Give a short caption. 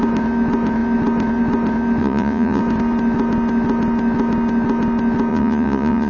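Steady electrical hum, one low tone with several higher ones above it, and a fast, faint, regular ticking running along with it.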